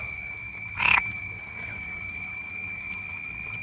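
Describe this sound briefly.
Frogs croaking.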